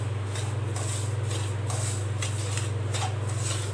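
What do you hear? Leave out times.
Wooden spatula stirring and scraping fine semolina as it roasts in ghee in a nonstick kadai.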